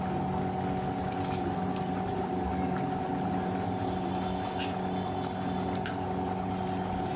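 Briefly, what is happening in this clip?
A steady mechanical hum made of several fixed tones, with a few faint clinks as a serving spoon touches a glass bowl while fish pieces are lifted out.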